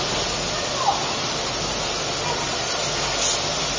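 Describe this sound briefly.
Steady rushing background noise.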